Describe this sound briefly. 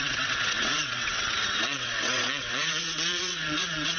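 Motocross bike engine being ridden, its pitch repeatedly climbing and dropping back as the throttle is opened and closed.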